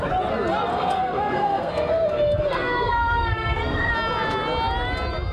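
Voices calling out across an outdoor football field, with no clear words; about halfway through, one high voice holds a long drawn-out call. A steady low rumble runs underneath.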